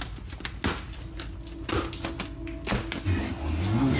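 Sharp snaps about a second apart as plastic packing straps are cut off a cardboard box, then scraping against the cardboard near the end.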